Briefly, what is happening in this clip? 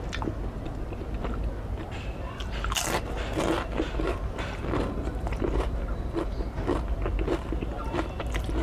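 Close-up eating sounds of a person chewing a mouthful of rice and curry.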